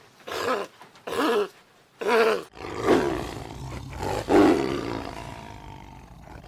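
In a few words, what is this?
tiger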